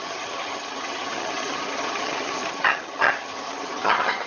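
Papdi (flat beans) sizzling in hot oil in a frying pan, a steady hiss, with a few short clinks of a metal spoon about three and four seconds in as sugar is spooned over them.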